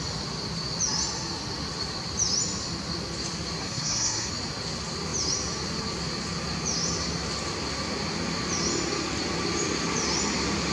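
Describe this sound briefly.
Insects droning steadily at a high pitch.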